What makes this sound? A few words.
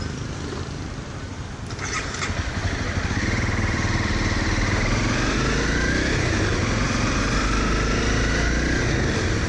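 motorcycle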